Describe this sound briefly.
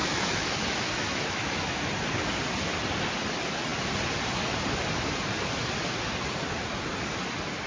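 Steady, even rush of heavy surf breaking against the foot of a sea cliff, mixed with wind.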